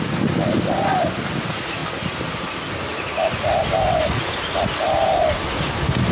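Spotted dove cooing in short phrases: a coo at the start and another about half a second in, then a run of quick short notes ending in a longer coo about three seconds in, and one more drawn-out coo about four and a half seconds in, over low rustling noise.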